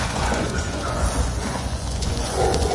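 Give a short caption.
Ground-meat kebabs on metal skewers sizzling and crackling over a charcoal grill, with faint voices behind.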